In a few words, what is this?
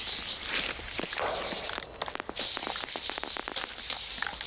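spray can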